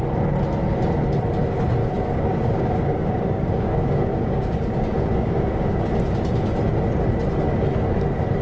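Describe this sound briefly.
A Scania K94UB bus under way: its 9-litre six-cylinder Scania DC9 diesel and ZF 5HP590 automatic gearbox running, with heavy road rumble and rattles.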